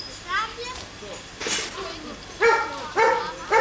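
A dog barking three times in quick succession, about half a second apart, in the second half, with people talking.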